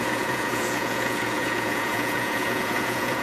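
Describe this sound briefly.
Wood lathe running at a steady speed, a continuous hum with a whine on top, while sandpaper is held against the spinning snakewood pen barrel.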